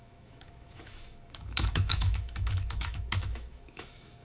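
Typing on a computer keyboard: a quick run of about a dozen key presses lasting around two seconds, starting about one and a half seconds in.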